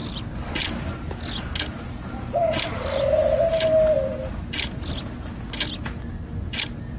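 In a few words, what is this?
bird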